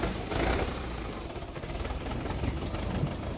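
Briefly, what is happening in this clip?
A few light clicks.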